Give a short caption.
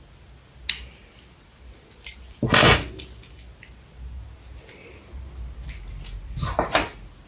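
Small handling sounds from a wristwatch being opened with a rubber ball caseback opener.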